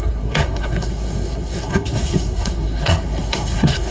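Retaining clips on a Hyundai Sonata's engine air filter housing being unfastened by gloved hands: a few sharp clicks, the two loudest about half a second and three seconds in.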